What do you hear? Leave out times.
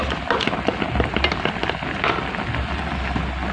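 Pan of palm sugar syrup with cassava pieces at a hard boil: a steady bubbling hiss with sharp pops and crackles of bursting bubbles.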